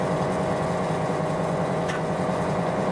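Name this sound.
ship engine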